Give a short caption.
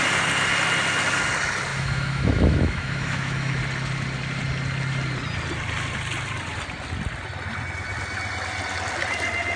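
Torqeedo 1003S electric outboard running with a high whine over rushing water from the boat's wake.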